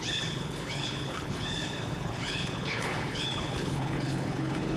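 Baby macaque giving a run of short, high, arching squeals, about two a second, that fade out about three and a half seconds in, over a steady low hum.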